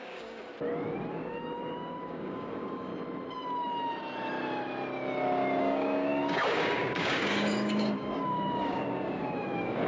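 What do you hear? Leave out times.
Police car siren wailing, its pitch sweeping slowly up and down, over the low running and revving of a six-wheeled army truck's engine.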